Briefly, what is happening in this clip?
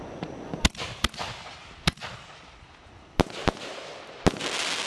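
Aerial fireworks bursting.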